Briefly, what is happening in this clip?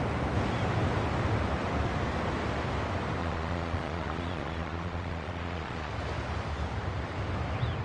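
Waves and surf washing on a shore, a steady rushing noise that swells and eases, with a few faint, short, high bird calls here and there.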